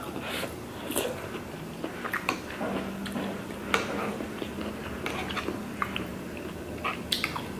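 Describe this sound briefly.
Close-up chewing and biting of tteokbokki rice cakes, wet mouth noises, with scattered sharp clicks of metal chopsticks against a stainless steel pan.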